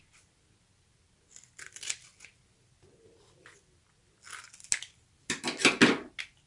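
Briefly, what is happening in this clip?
Scissors snipping through soft rubber puffer stress balls.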